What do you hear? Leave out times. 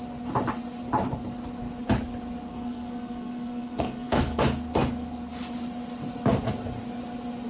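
Hammer tapping on the steel edge of a new lower door skin patch panel.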